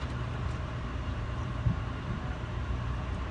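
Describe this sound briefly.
Steady low rumble inside an Amtrak passenger coach as the train rolls along, with a few faint clicks.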